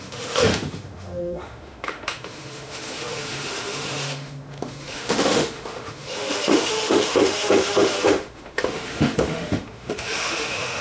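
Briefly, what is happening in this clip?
Cordless driver driving screws into cedar birdhouse boards in several separate runs.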